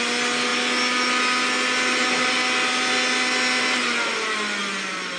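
Electric juicer motor running at a steady high speed, then slowing to a lower, deeper hum about three and a half seconds in.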